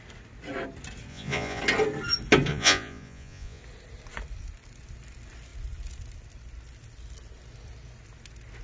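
The steel lid of an offset barrel smoker being lifted open: metal scraping, then two sharp metallic clanks about two and a half seconds in.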